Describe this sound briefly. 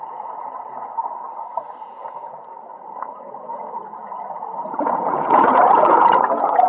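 Scuba diver breathing through a regulator underwater.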